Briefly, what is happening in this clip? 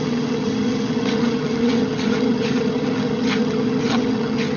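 Air fryer running with a steady fan hum.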